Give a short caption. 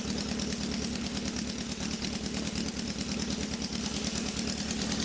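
Honda CB750 air-cooled inline-four motorcycle engine running through custom-built exhaust pipes, just started cold after sitting parked since last year.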